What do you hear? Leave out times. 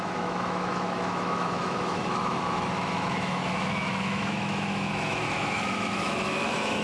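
Deltic diesel locomotive passing at speed with a train of coaches.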